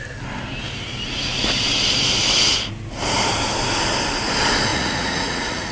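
A woman breathing slowly and deeply through her nose close to the microphone: one long breath, a short pause about two and a half seconds in, then another long breath. She is breathing in a cycle before a neck adjustment that is timed to the end of the breath.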